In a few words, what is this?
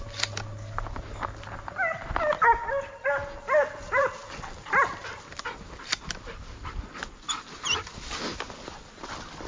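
dog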